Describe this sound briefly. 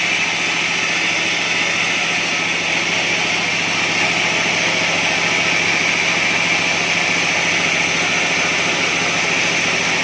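Sawmill band-saw headrig running and cutting an acacia log as the carriage feeds it through the blade: a steady low hum under a higher rushing noise.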